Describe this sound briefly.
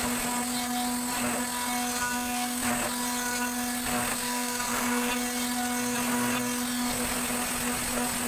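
CNC milling machine spindle running steadily.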